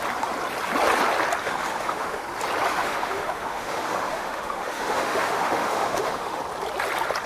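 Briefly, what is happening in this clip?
Small sea waves washing up a sandy beach and drawing back.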